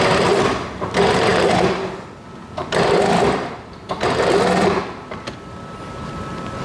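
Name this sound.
sewing machine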